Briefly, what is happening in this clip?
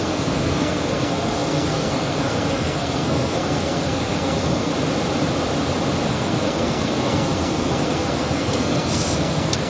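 Steady cabin noise inside a Chevrolet Tahoe cruising at highway speed: a constant hum of tyres, wind and engine with no change in pitch or level.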